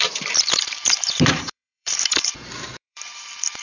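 A clear plastic bottle and paper being handled: crinkling rustles and small sharp plastic clicks. The sound cuts off abruptly twice, with a brief moment of total silence each time.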